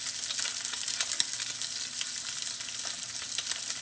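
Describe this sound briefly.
A whole sea perch and garlic cloves frying in oil in a nonstick pan, sizzling steadily, with a few light knocks as the fish is moved with chopsticks.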